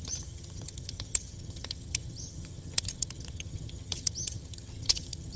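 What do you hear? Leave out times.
Irregular sharp crackles and pops from a wood fire burning in a clay stove under a pan of frying tomatoes, over a low steady rumble.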